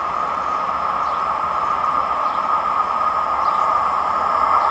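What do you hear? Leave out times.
Approaching regional train hauled by an electric locomotive, heard from beside the track: a steady rushing hum of wheels on rails that grows steadily louder as it nears.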